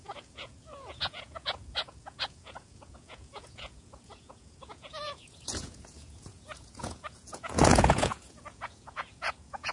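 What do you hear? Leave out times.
Chukar partridges calling.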